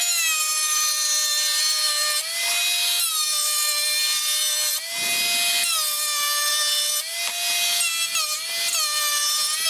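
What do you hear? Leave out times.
Router in a router table running at full speed with a high whine, its pitch dipping briefly several times as the roundover bit rounds over the square edges of a particleboard panel.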